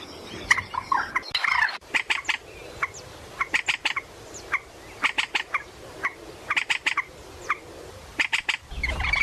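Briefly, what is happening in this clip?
Recorded calls of a rail-family waterbird, the 'trích' of a bird-trapping lure track: a steady run of short clicking notes.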